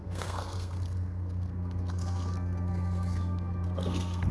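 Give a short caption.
Spinning reel being cranked steadily as a hooked bass is reeled in, a constant low whir, with a few short splashes from the fish at the surface.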